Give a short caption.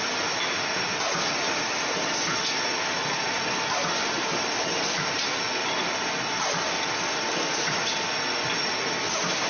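Automatic pickle filling machine and its jar conveyor running: a steady loud mechanical hiss and hum.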